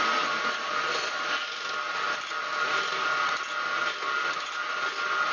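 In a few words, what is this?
wood lathe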